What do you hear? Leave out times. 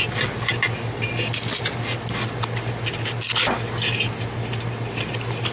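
Blue painter's tape being handled, pressed onto a knife blade and trimmed with a hobby knife: scattered light clicks, crinkles and short scrapes at irregular intervals, over a faint steady hum.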